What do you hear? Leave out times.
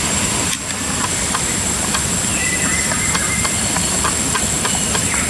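Outdoor forest ambience with a steady high insect drone.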